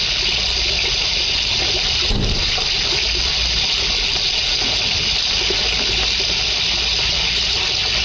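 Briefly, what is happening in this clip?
Steady, loud rush of running water.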